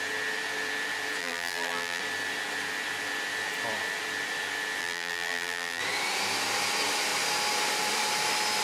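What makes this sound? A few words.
electric motor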